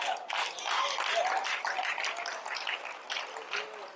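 Congregation clapping and calling out in response: scattered, irregular hand claps with voices over them, dying down near the end.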